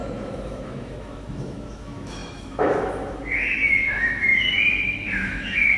Husemannstraße, Berlin, Germany - first backyard
Backyard, day, vacuum cleaner, birds, people, children
Deutschland, 25 May